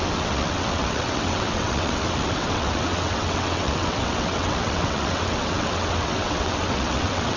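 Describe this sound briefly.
Steady rushing of falling water from a waterfall, an even roar with no breaks.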